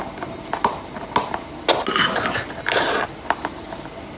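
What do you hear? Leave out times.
Metal fork tapping and scraping against a plastic tub while spreading a mashed banana and oat mix over bread crusts: faint scattered clicks with a few sharper taps and short scrapes.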